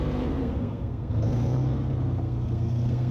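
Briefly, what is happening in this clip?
Kirovets K-701 tractor's diesel engine starting.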